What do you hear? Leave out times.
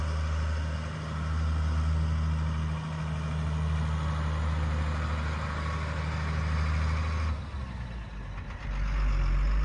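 Engine of a 1991 Chevrolet Kodiak tandem-axle dump truck running as the truck drives across a field.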